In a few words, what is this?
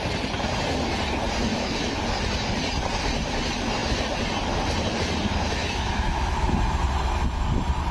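passenger train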